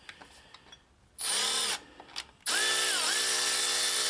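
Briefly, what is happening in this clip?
Cordless ratchet motor whirring as it backs a motor mount bolt out of holes whose threads are stripped. It gives a short burst first.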